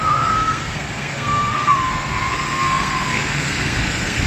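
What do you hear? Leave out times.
Wind noise on the microphone over the wash of surf, with a few thin whistled tones.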